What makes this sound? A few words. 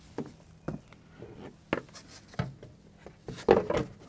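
air box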